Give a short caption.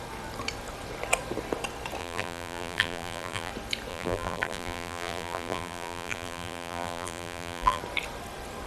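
A person chewing and biting food close to the microphone, mukbang-style, with many small irregular clicks from the mouth.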